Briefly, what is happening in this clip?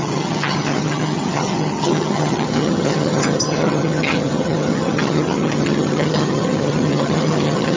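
Workshop machinery running with a steady hum, broken by scattered sharp metallic clicks and knocks.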